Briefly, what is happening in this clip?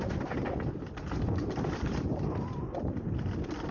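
Mountain bike riding down a dirt trail: tyres rumbling over the bumpy ground while the bike rattles and knocks over bumps.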